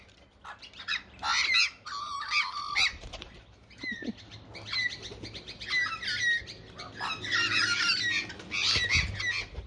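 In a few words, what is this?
magpie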